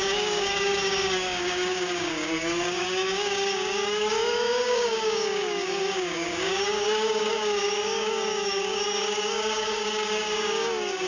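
Electric motors and propellers of a small radio-controlled aircraft, heard from its onboard camera: a steady whine whose pitch rises and falls with the throttle, dipping and climbing several times.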